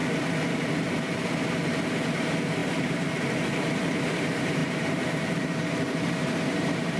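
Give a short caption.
Helicopter in flight, heard from inside the cabin: a loud, steady engine and rotor drone with several constant whining tones over it.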